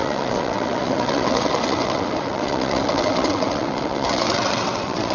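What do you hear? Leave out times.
Class 37 diesel-electric locomotive's English Electric V12 engine under power as it pulls a train away.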